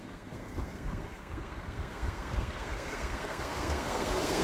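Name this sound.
ocean waves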